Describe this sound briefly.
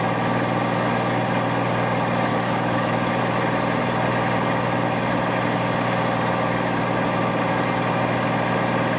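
Cessna 182T's six-cylinder Lycoming engine and propeller at climb power, a steady, even drone that holds at one pitch and level throughout.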